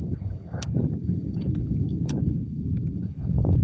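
Wind rumbling on the microphone over choppy lake water lapping at a kayak hull, with two sharp clicks a second and a half apart.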